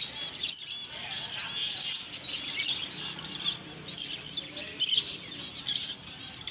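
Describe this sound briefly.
A crowd of caged zebra finches and budgerigars chirping and chattering together, many short high-pitched calls overlapping without pause.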